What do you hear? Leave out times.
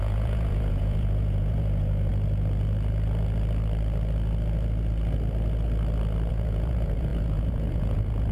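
Cessna 172's piston engine and propeller running steadily at low taxi power while the plane rolls along the ground.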